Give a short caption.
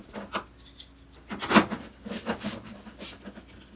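Handling sounds from the plastic housing of a front-load washer.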